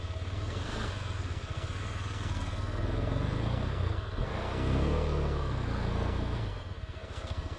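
Adventure motorcycle's engine pulling the bike up a rutted dirt slope, revving harder about five seconds in and easing off near the end.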